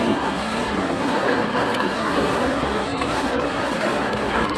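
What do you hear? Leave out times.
6 HP Tohatsu outboard motor running steadily under way, with water splashing against the hull and wind on the microphone.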